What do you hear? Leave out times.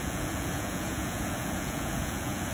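Water pouring over a concrete weir and through a sluice gate into a churning pool: a loud, steady rushing that stays the same throughout.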